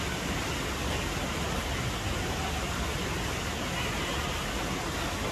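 Stream water rushing steadily over rocks and small rapids.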